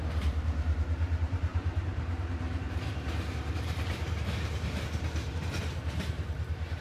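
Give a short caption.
Diesel freight locomotive passing close by.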